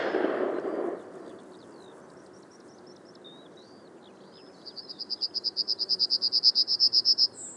Bere Regis, UK - Yellowhammer and shotguns
I went to check out this site as I had been told it had a good Nightjar population. I was greeted by a Marsh Harrier and a lovely male Yellowhammer. The recording also has a Skylark and Linnet in the background. Recorded on my Sony M10 placed directly in a parabolic reflector using the internal mics.